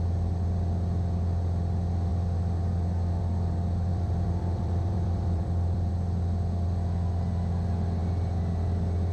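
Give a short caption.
Cessna 172's piston engine and propeller droning steadily as heard inside the cabin in cruise.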